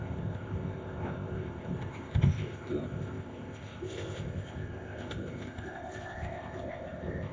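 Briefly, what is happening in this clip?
Scania Citywide CNG city bus heard from inside while driving.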